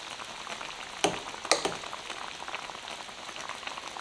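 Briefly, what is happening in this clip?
Metal serving spoon scooping rice onto a ceramic plate and ladling stew out of an enamelled cast-iron pot: scattered clinks and scrapes.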